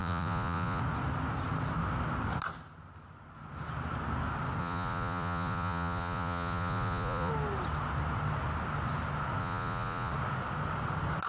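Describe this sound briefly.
Slowpitch softball bat hitting pitched balls.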